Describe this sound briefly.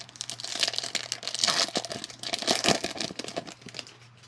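Foil wrapper of a 2020 Bowman baseball card pack crinkling and tearing as it is ripped open by hand.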